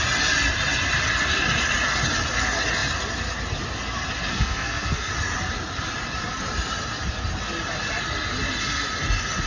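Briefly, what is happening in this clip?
South Eastern and Chatham Railway O1 0-6-0 steam locomotive pulling away, with a steady hiss of steam over a low rumble.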